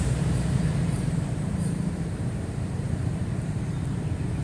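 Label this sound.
vehicle engine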